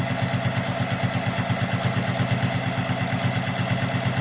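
Electric sewing machine running at a steady speed: a motor hum with the needle stitching in a fast, even rhythm as it sews a top stitch through quilted fabric along a zipper.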